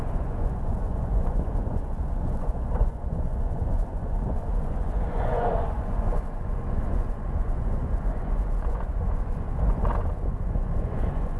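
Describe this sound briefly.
Mercedes-Benz Atego truck's diesel engine and road noise heard inside the cab while driving at a steady speed: a steady low rumble, with a few brief higher-pitched sounds scattered through it.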